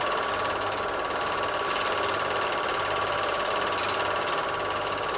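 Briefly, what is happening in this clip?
Film projector running, a steady mechanical whir with a slow, regular low pulse.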